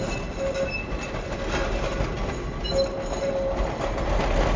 Sound effects > Vehicles
Tram screeching near Ekedal, Gothenburg, recorded with a Zoom H5.